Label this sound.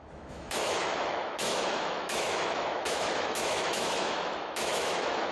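pistol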